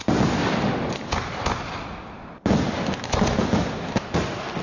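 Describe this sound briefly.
Fireworks display: a dense, loud run of sharp bangs and crackles from aerial shells bursting overhead.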